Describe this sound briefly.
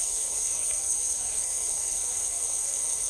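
A steady, high-pitched chorus of insects.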